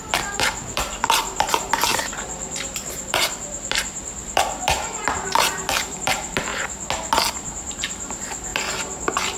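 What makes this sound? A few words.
clicks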